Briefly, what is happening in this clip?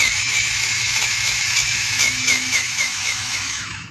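Small electric manicure and pedicure file spinning a sapphire disc against the plastic mirror base, grinding off old dried glue.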